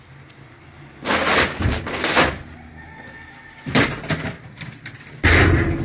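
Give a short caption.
Household things being handled and moved.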